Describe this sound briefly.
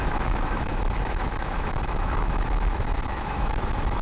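Wind buffeting the microphone on a fast-moving electric bike, with a faint steady electric-motor whine underneath. The stock Tuttio motor is being pushed at about double its rated continuous power by a Far Driver controller.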